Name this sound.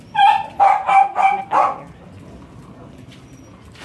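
dog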